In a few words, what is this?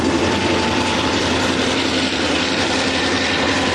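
locomotive horn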